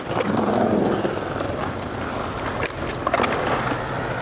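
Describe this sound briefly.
Skateboard wheels rolling on concrete, with a few sharp clacks of the board along the way.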